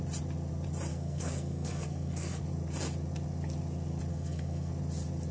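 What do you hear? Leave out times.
Instant noodles being slurped and chewed.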